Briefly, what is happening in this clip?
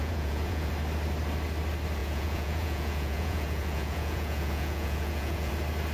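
Large vertical band sawmill running with a deep, steady hum while its blade spins between cuts.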